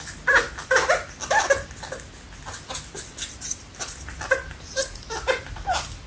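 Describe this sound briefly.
Senegal parrot making soft, whimper-like squeaks and short chirps, a rapid string of small calls throughout, mixed with short sharp clicks.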